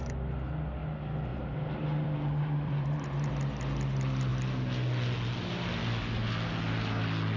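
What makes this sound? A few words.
propeller aircraft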